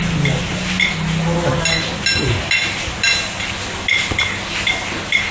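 Light clinks and taps of plastic toy cooking utensils and dishes, short and irregular, roughly two a second.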